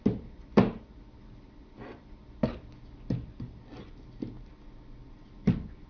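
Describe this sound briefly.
A series of knocks and clunks from an aluminium rear crankshaft seal housing as it is set down, shifted and turned over on a board on a desk; about seven knocks.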